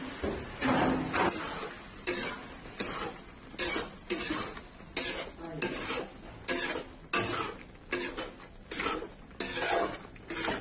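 Steel spatula scraping and knocking against a metal kadai as thick, sizzling tomato masala is stirred and mashed, at about one and a half strokes a second. The strokes start after a second or so of quieter sizzling.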